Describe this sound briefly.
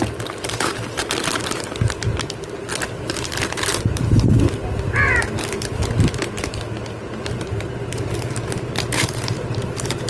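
Clear plastic bag crinkling and rustling as a mini glue gun is handled and unwrapped from its packaging, with a few sharper snaps along the way.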